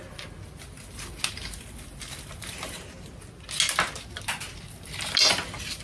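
Rustling and crumbling of old orchid substrate being picked loose by hand from a phalaenopsis root ball, with small bits dropping onto a metal tray. Two louder rustles come about three and a half and five seconds in.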